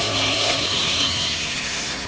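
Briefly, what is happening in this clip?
Backpack brush cutter's small petrol engine running hard, spinning a four-line nylon trimmer head through weeds.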